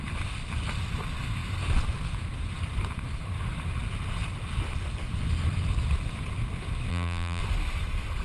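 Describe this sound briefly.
Wind rushing over the camera as a kiteboard skims across choppy water, with hiss from the spray.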